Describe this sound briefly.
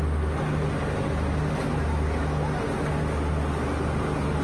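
A train's diesel engine running steadily: a low drone that throbs unevenly, under a wash of noise.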